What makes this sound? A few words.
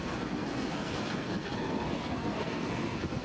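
freight train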